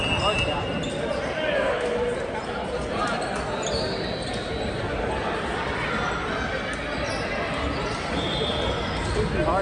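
Busy indoor gym ambience: volleyballs thudding on the hardwood floor and off hands, occasional short sneaker squeaks, and the overlapping chatter of players, all echoing in a large hall.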